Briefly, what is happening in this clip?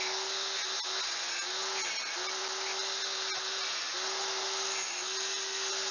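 Angle grinder with a cutoff wheel cutting steel angle iron: a loud, dense grinding with the motor's steady whine dipping briefly over and over as the wheel bites under load, stopping abruptly.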